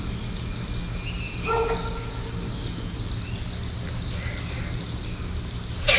綠屋民宿, Puli Township - Frogs sound
Frogs sound, at the Hostel
Nantou County, Taiwan